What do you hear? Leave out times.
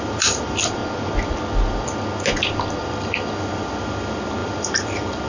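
Wet squelching and sticky clicks of a golden cuttlefish's soft body being pulled apart by hand, its mantle and legs separating. The sounds come as scattered short smacks.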